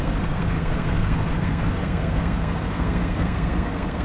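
Outboard motor running steadily at low speed with an even hum, as the aluminium fishing boat eases away from the dock.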